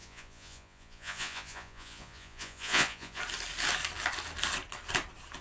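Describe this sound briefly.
Hands kneading çörek dough.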